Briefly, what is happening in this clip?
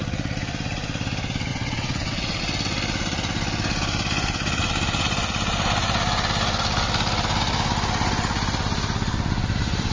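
Two-wheel power tiller's single-cylinder diesel engine running steadily under load as it drives its cage wheels and rotavator through flooded paddy mud.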